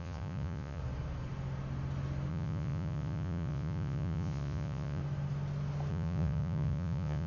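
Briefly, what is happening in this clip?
Tosa Kuroshio Railway 9640 series diesel railcar running under power and picking up speed, heard from the cab.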